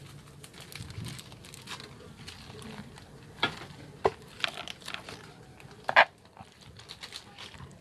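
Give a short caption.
Wooden pestle crushing and grinding garlic and ginger in a stone mortar: an irregular gritty crunching.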